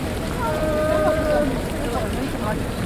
El Barri Gòtic, Barcelona, Barcelona, España - Fountain at Plaça Reial
Water recording made during World Listening Day.